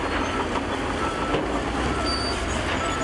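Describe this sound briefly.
Diesel engines of a tipper dump truck and a wheel loader running, with a steady clatter of broken stone sliding and tumbling out of the truck's raised bed.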